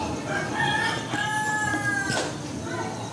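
A faint, drawn-out pitched call in the background. It begins about half a second in, ends in a steady held note, and lasts about a second and a half.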